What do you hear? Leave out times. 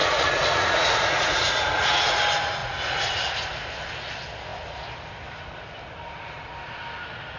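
United Airlines Airbus A320 jet engines on final approach: a steady jet rumble that grows loud as the airliner passes close.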